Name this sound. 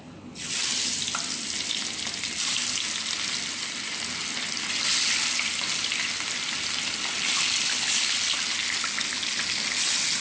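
frying fish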